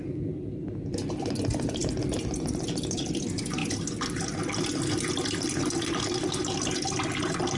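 Water pouring from a plastic bottle into an empty stainless-steel Morphy Richards Flamio electric kettle, splashing onto the metal inside and growing slowly louder as it fills. A light knock sounds a little under two seconds in.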